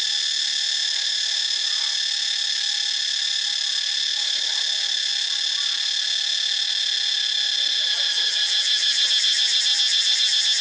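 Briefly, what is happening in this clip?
Cicada calling.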